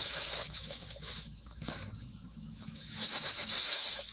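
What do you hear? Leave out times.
Dry cement powder scooped up by hand and let fall, hissing and crackling as it pours and rubs, in repeated swells. A plastic bowl is scraped and pressed through the powder, with small clicks and one sharp knock late on.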